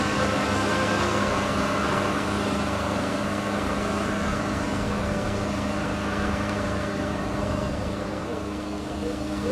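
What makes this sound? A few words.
excavator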